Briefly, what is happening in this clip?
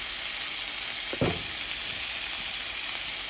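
Diced Dominican salami sizzling steadily in a hot non-stick frying pan.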